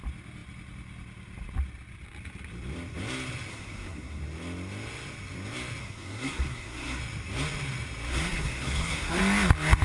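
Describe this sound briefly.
Racing sidecar outfit's motorcycle engine idling steadily with a few sharp knocks.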